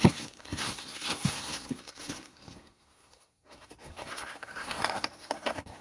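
Plastic packaging being torn open and crinkled off a new plastic bread keeper, with a couple of sharp knocks, about half a second in and again near the end.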